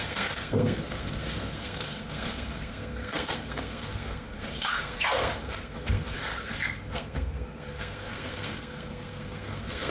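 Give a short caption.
Clear plastic film crinkling and rustling as a log of biscuit mixture is wrapped and shaped by hand.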